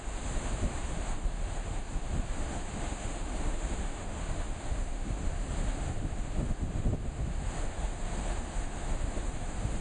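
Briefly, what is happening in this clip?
Water jetting from a row of dam spillway gates and crashing into churning white tailwater: a steady, unbroken rush of falling water.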